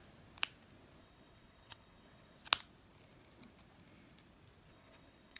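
Fingernails picking at and lifting the edge of a vinyl skin sticker off a phone's back, giving a few sparse, faint clicks and ticks; the sharpest comes a little before the middle.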